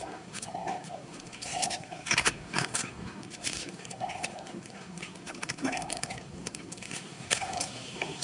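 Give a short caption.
A wooden spatula stirring and scraping dry granulated sugar in a small aluminium pan, giving irregular gritty scrapes and clicks. The sugar is still dry, heating over a very low flame before it melts.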